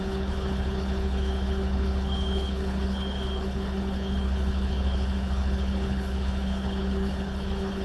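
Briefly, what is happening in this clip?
Heavy truck engines running steadily.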